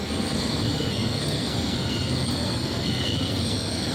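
Hull Trains Class 802 bi-mode passenger train passing close at speed: a steady rumble of wheels on rail with a high whine running above it.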